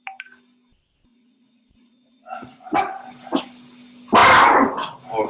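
A dog barking several times, with the loudest bark about halfway through, over a faint steady hum.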